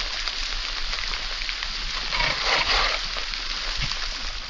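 A steady outdoor hiss with scattered small ticks, and a dull knock about four seconds in.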